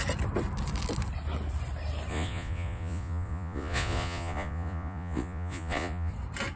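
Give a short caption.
Fork scraping and stirring tomato sauce in a metal frying pan over a small, low wood campfire, with scattered crackles and pops from the fire.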